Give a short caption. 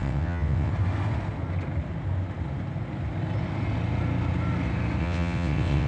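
Steady rumble of a moving vehicle heard from inside the cabin.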